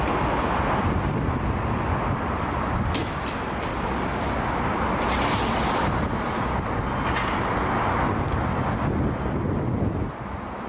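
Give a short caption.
BMX bike tyres rolling over stone pavement and cobbles, a steady loud rumble with a few short sharp knocks.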